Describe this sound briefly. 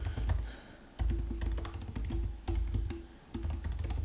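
Typing on a computer keyboard: bursts of rapid key clicks broken by short pauses.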